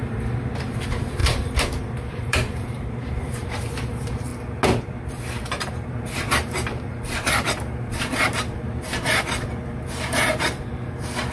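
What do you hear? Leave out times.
A knife scraping and cutting at a humpback red snapper on a cutting board.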